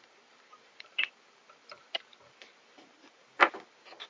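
A handful of faint, sharp clicks and taps from the fly-tying tools and hands working at the vise while the wool body is wrapped on, the loudest near the end.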